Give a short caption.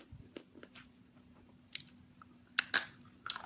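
Hard, half-roasted grey clay being bitten and crunched.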